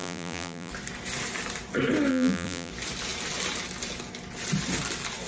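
Plastic packaging and a cardboard box rustling as items are handled, with a short vocal noise falling in pitch about two seconds in.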